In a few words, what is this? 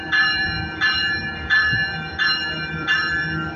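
train bell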